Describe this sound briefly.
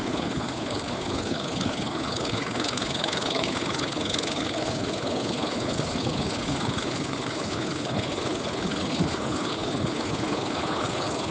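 Engine of a wooden fishing boat running steadily, mixed with the wash of surf and wind.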